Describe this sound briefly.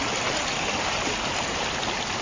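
Rainwater runoff rushing over rocks in a stream bed after a storm.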